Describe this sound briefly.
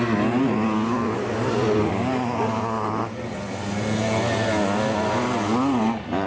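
Several sidecar motocross outfits racing, their engines revving hard and dropping back as they accelerate, jump and corner, the pitch rising and falling continuously with overlapping engines.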